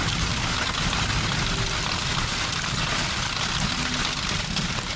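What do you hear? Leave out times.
Steady, dense storm noise of heavy rain, with a low rumble underneath.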